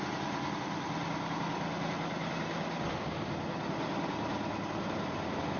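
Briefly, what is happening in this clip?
Heavy diesel engine of a Mack semi-truck tractor idling and running steadily at low speed, a deep even hum.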